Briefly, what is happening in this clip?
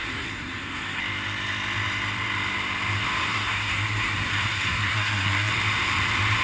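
ATV engine running under way, with wind buffeting the microphone.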